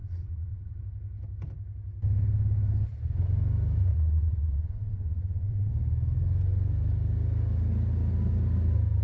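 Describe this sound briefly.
Side-by-side utility vehicle's engine starting up and idling.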